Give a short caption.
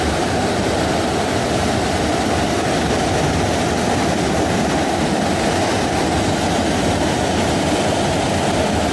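A flood-swollen, muddy river rushing and churning in turbulent eddies: a loud, steady rush of water.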